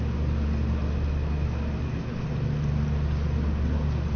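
Steady low mechanical hum with several held low tones, even in level throughout.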